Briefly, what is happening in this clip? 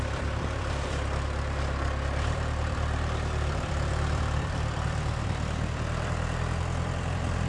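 The four-cylinder John Deere diesel engine of an Arrow HJ1250R concrete breaker running steadily as the machine is driven.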